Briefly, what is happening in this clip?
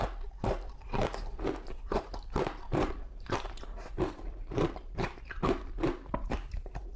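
Ice pieces coated in matcha powder being bitten and chewed: a fast, continuous run of crunches and crackles, with a few louder bites standing out.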